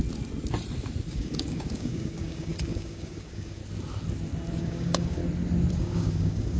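Wood fire crackling with a few sharp pops over a steady low outdoor rumble. A faint low hum grows stronger in the second half.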